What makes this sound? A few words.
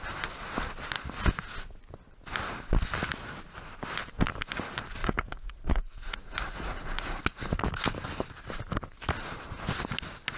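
camera handling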